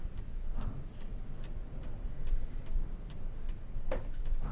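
A clock ticking steadily in a quiet room, evenly spaced clicks, with one slightly louder click about four seconds in.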